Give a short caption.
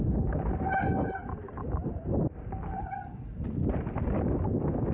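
Mountain bike descending a muddy trail: steady rumble of tyres through mud and wind on the camera microphone, with about four short honking squeals from the wet disc brakes as the rider brakes.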